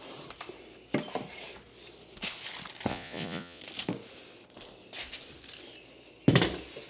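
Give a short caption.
Scattered thunks and knocks of hardwood flooring boards and pneumatic nailers being handled on a plywood subfloor, mixed with stretches of rustling.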